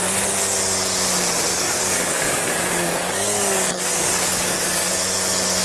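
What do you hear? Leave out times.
Battery-powered brush cutter with a top-mounted electric motor running at its low setting, cutting through thick weeds. Its steady hum dips briefly now and then as the blade takes load.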